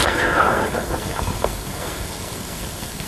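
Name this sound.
handling noise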